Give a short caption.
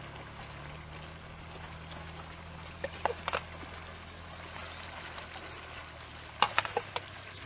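A metal spoon clinks and knocks a few times against a kazan and an enamel bowl as pieces of stuffed woodcock are moved into the pot. Beneath it is a steady low hum with a faint trickling hiss.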